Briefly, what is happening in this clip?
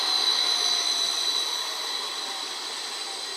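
CAF Urbos 3 electric tram passing close by.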